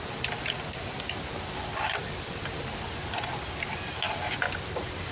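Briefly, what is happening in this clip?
Scattered light metal clicks and clinks, irregular rather than a ratchet's rhythm, as a 16 mm spark plug socket on a ratchet extension knocks about in a spark plug well and is tried on the plug; it does not fit, as the factory plug has a smaller hex.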